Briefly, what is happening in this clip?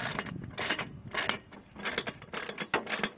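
Hand socket ratchet clicking in quick runs as it backs out 13 mm seat-mounting bolts.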